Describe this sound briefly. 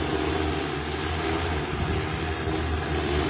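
Propellers of a large multirotor cleaning drone spinning as it lifts off and hovers.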